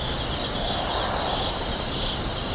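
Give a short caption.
Crickets chirping steadily in a continuous high, pulsing trill over a faint low background hum.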